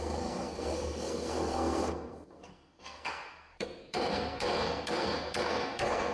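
Cordless drill boring a wider hole into a plywood worktop, running steadily for about two and a half seconds. After a couple of light taps, a hammer strikes a bolt head about twice a second to drive it flush into the wood.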